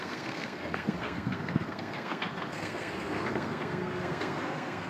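Wind buffeting the microphone over the steady rush and splash of water along a sailing yacht's hull as it moves through choppy sea, with a few brief louder knocks between one and two seconds in.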